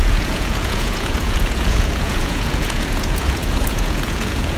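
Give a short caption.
Steady rain falling on a wet street, an even hiss with a low rumble underneath.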